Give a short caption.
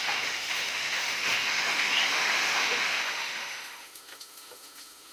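Whole mullet deep-frying in hot oil in a wok.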